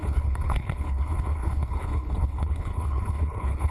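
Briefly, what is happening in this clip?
Mountain bike ridden along a dirt trail, heard through a camera on the handlebars: a steady low rumble of wind and trail vibration, with frequent clicks and rattles from the bike over the rough ground.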